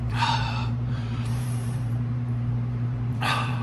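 A man breathes out hard twice, once shortly after the start and again near the end, after downing a shot of chili-pepper vodka. A steady low electrical hum runs underneath.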